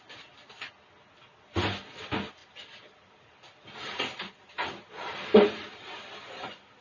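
A roasting pan holding a foil-covered turkey being set down on the open oven door and pushed onto the oven rack: a few knocks and short scraping sounds, the sharpest clank about five and a half seconds in.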